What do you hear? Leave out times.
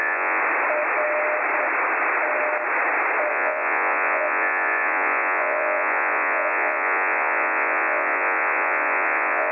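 Weak Morse code (CW) from the SV2AHT amateur radio beacon on 28231.6 kHz in the 10-metre band, received on a Yaesu FT-817. A single keyed tone sends dots and dashes at about 7 to 9 words per minute under steady, loud receiver hiss.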